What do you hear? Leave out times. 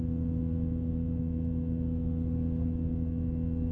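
Steady cabin drone of a Boeing 737-800 climbing after take-off: its CFM56-7B turbofans at climb power, heard through the fuselage as a low hum with a few steady tones.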